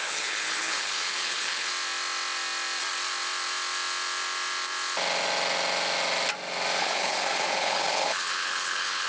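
Front-loader tractor's engine running steadily with a high mechanical whine. About four and a half seconds in, its tone shifts lower for roughly three seconds, then returns.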